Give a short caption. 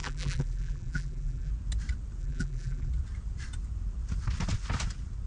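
Scattered clicks and light knocks of a carburettor body and its small metal parts being handled and fitted by hand.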